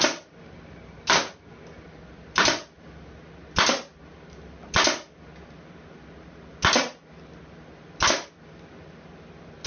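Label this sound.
nail gun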